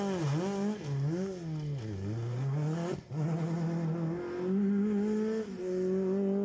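Rally car engine revving up and down sharply through a bend, several quick rises and falls in pitch, then a short crack about three seconds in and the car pulling away with the engine note climbing through upshifts.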